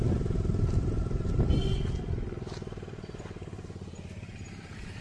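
Motorcycle engine running as it passes close by, loudest at first and then fading away over the following seconds.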